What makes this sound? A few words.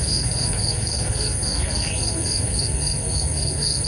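insects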